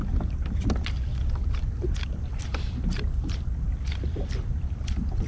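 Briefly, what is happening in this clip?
Wind rumbling on the microphone of a fishing kayak at sea.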